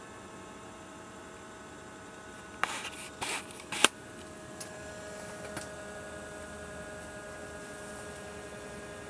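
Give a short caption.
12-volt electric fan running with a steady motor whine.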